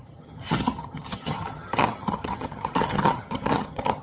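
A hairbrush's bristles rasping as hair is pulled out of them: a run of short, scratchy strokes that begins just under a second in.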